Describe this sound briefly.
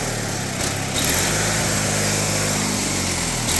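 LT1650 riding lawn tractor's 18-horsepower twin-cylinder engine running steadily as the tractor drives.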